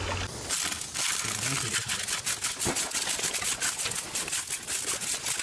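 Wet gravel and pebbles clicking and rattling against each other and the perforated plastic screen of a fossil-sifting screen as a hand rakes through them, a rapid run of small clicks starting about a second in.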